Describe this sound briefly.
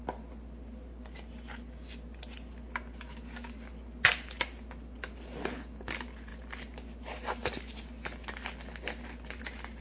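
Clear plastic wrap crinkling and tearing as a wheel of brie cheese is unwrapped from its round box, with scattered light clicks and taps.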